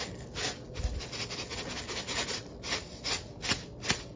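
Salt being shaken from a shaker container over a casserole of parsnips, a series of short gritty shakes, a few a second.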